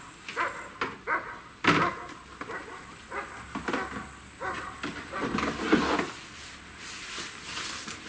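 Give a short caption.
A Nissan Terrano's door being handled and opened.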